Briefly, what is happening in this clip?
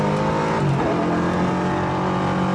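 Koenigsegg Agera RS's twin-turbo V8, heard from inside the cabin.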